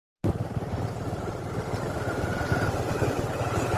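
A motor vehicle's engine running steadily as it travels, cutting in suddenly about half a second in.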